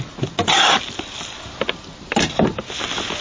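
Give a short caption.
Meat cleaver chopping minced meat on a wooden board: irregular dull chops, a few of them sharper and louder.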